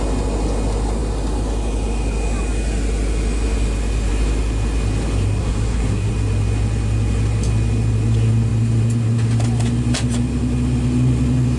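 Airliner cabin noise while taxiing: a steady low rumble of the jet engines and airflow, with a low hum that swells in from about the middle. A few sharp clicks near the end.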